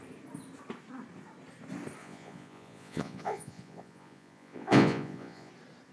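A baby's short vocal sounds, a few brief grunts and squeals. One falls in pitch about three and a half seconds in, and the loudest comes about five seconds in.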